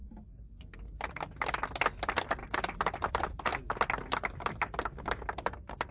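Scattered hand clapping from a small crowd: irregular sharp claps, several a second.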